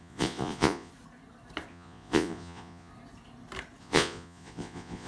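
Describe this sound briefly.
A cat pawing and batting at a cardboard shoebox.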